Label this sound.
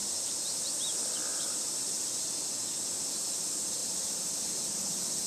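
insects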